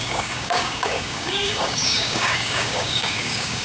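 Two sharp taps about a third of a second apart, roughly a second in, over a low steady hum.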